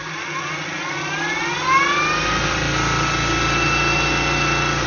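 Ashford e-Spinner 3 electric spinning wheel starting up: its motor and spinning flyer give a whine that rises in pitch over about two seconds as the speed knob is turned up, then holds a steady speed.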